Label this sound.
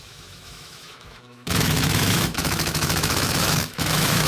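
machine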